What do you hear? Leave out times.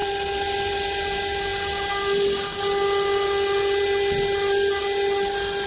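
CNC router spindle milling a metal plate with an end mill: a steady high-pitched machining whine with a hiss over it, running on without a break.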